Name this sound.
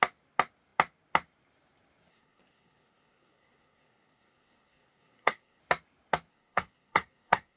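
knocking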